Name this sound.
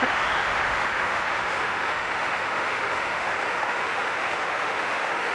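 audience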